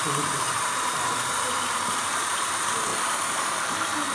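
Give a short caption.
Hall hubbub: background chatter of many voices over a steady hiss.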